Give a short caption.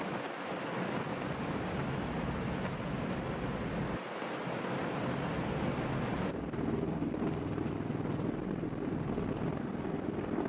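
MV-22B Osprey tiltrotor engines and proprotors running, a steady rushing noise with wind. Its tone shifts abruptly a few times.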